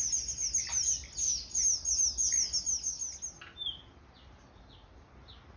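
Cape rock thrush nestlings calling: a rapid run of short, high chirps, about six a second, that stops suddenly about three and a half seconds in. A few faint chirps follow.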